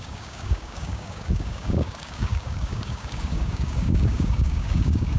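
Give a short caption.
Wind buffeting the microphone in uneven gusts over the sound of moving water running past the shore.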